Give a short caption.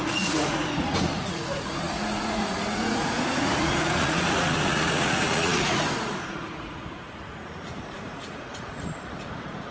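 Front-loading garbage truck fitted with a Curotto-Can.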